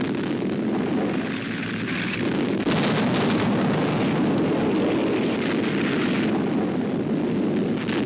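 Old newsreel battle sound: a continuous rumbling roar of shellfire and explosions. It turns harsher and brighter about three seconds in.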